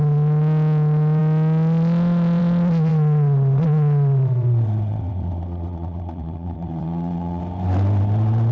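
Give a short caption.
Single-seater race car's engine heard from the cockpit, accelerating hard through the gears. The pitch climbs and drops in sudden steps at each upshift.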